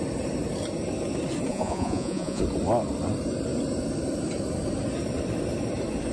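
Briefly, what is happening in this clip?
Ferro rod struck several times with a knife sharpener, short sharp scrapes throwing sparks.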